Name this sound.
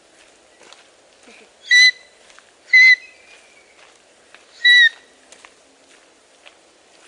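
whistled call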